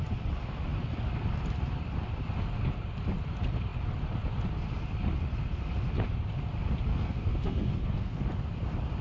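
Wind buffeting the microphone of a cyclist riding at speed: a steady, gusting rush with a heavy low rumble and no distinct tones.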